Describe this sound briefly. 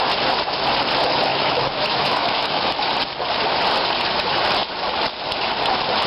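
Heavy rain pouring down steadily onto a flooded street, a dense even hiss with no letup.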